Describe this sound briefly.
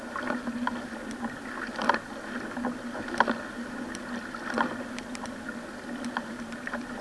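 Water rushing along a surfski's hull as it is paddled through rough, wind-driven sea, with irregular sharp splashes from the wing paddle blades and waves. A steady low hum runs underneath.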